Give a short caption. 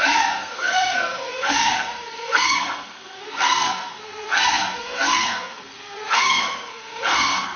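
Small FPV quadcopter's brushless motors and propellers whining in flight.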